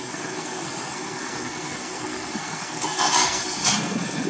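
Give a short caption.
Kobelco SK200 hydraulic excavator's diesel engine running steadily, surging under load several times as the arm and bucket work. Several short, harsh bursts of higher-pitched noise come over it.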